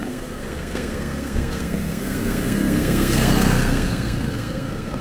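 A vehicle drives past on the wet street: it grows louder to a peak about three seconds in, then fades, with engine rumble and tyre hiss off the wet road. Steady rain hisses underneath.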